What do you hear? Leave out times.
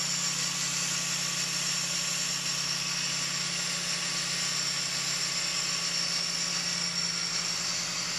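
Jaguar 3.5-litre V8 engine idling.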